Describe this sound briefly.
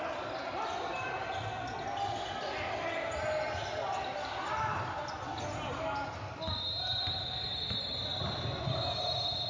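Indoor basketball game in a large gymnasium: the ball bouncing on the hardwood court and players and spectators talking and calling out, with an echo from the hall.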